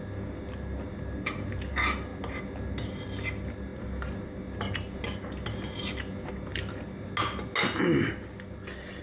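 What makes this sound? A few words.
fork and plate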